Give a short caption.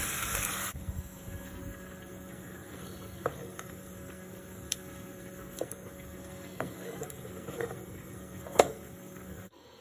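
Bacon frying in a pan on a gas hob, a loud, steady sizzle with a few knocks of a utensil.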